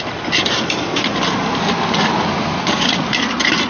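Scraping with a few short clicks and knocks: a sewer inspection camera and its push cable being worked into a 3-inch cast iron clean-out.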